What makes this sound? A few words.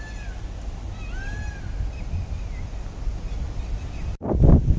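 animal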